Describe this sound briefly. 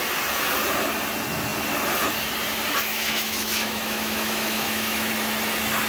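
Pressure washer running steadily: the pump motor's constant hum under the loud hiss of the water jet spattering on the engine and the metal of the engine bay.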